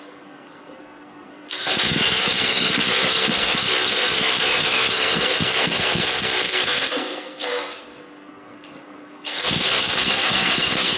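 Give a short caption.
Makita XTD15 18V subcompact brushless impact driver hammering as it bores through a wooden board with a spade bit.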